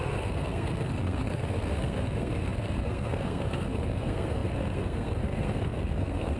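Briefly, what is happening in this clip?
Wind and road noise rush over a camera mounted low on the side of a Chevrolet Impala SS as the car drives along, with the engine droning low underneath.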